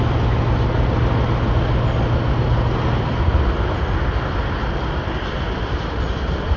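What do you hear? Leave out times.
Diesel-hydraulic Class 295 shunting locomotive moving off with a string of tank wagons.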